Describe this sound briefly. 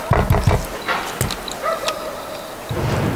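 Sharp close-up clicks and taps in two short clusters as fresh strawberries are picked off a wooden plate and bitten.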